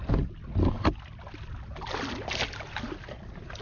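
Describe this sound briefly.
Wind buffeting the microphone and water lapping against a small boat's hull.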